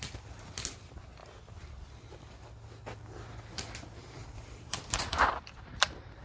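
Scattered sharp clicks and snaps of an airsoft skirmish, airsoft guns firing single shots, about a dozen in all, irregularly spaced. The loudest come near the end.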